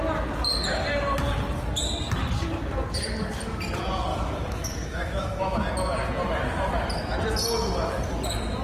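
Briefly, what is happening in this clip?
Spectators' and players' voices chattering in a large echoing gym, with a basketball bouncing on the hardwood floor every so often.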